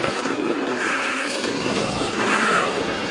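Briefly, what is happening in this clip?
Royal Enfield motorcycle engine running steadily.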